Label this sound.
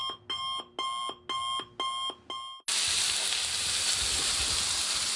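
alarm, car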